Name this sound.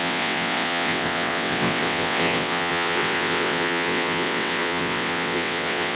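rain and floodwater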